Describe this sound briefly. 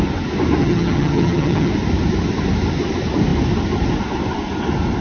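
Ocean surf breaking and washing around, a steady low rumble without a clear engine note.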